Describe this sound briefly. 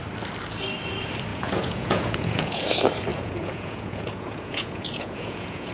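A person eating panta bhat (water-soaked rice) with fried potato, fried pointed gourd and fried fish.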